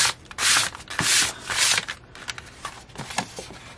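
Sheets of dyed copy paper and cardstock being handled: four quick swishes of paper sliding over paper in the first two seconds, then lighter rustles and small crinkles as a sheet is lifted and turned.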